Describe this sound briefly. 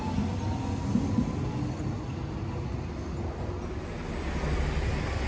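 Hiroshima Electric Railway Green Mover LEX low-floor tram passing close by.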